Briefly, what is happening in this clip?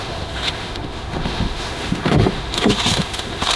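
Footsteps on grass beside a car, light and scattered.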